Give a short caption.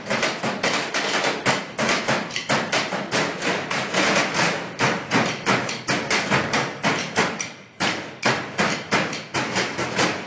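A group of drummers beating galvanized metal trash cans with drumsticks in a fast, dense rhythm of strikes.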